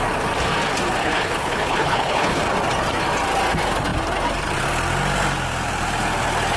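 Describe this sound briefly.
A vehicle's engine running as it drives along a rough dirt road, heard from on board, with steady road and wind noise.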